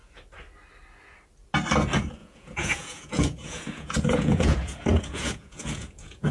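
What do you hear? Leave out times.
An old steel first-aid tin handled on a wooden bench: the lid pushed onto and worked against the body, with irregular scrapes, clinks and knocks of metal on metal and metal on wood.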